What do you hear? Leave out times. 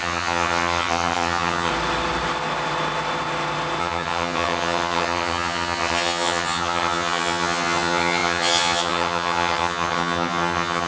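Pile-driving rig's diesel engine running steadily under hydraulic load, its pitch stepping up and down a couple of times while it hoists a precast concrete pile section.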